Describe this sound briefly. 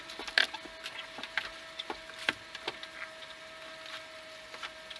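Rummaging through a cardboard box of parts: scattered clicks, knocks and light rattles of parts and packaging being moved about.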